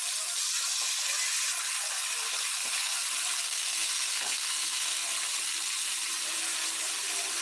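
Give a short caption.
Pork chop pieces sizzling and bubbling in oil and soy-based marinade in a wok, a steady hiss that slowly grows fainter.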